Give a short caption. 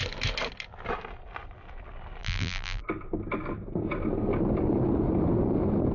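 Marbles rolling and clacking down a marble run track.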